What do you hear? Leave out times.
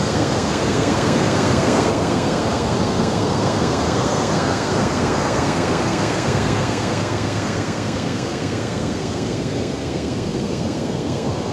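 Ocean surf breaking and washing up a sand beach: a steady rush of waves that swells and eases.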